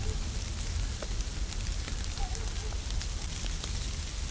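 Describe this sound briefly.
Light rain pattering on fallen leaves and dry grass, with scattered single drops ticking here and there, over a steady low rumble.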